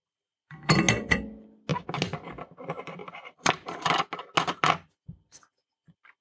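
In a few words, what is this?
handling clatter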